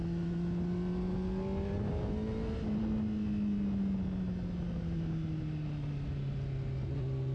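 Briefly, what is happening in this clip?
Honda sport motorcycle engine under way, its note rising and falling with the throttle.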